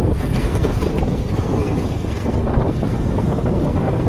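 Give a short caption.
A Honda scooter's engine running as it rides slowly along a dirt road, mixed with wind rushing over the microphone; a loud, steady low rumble throughout.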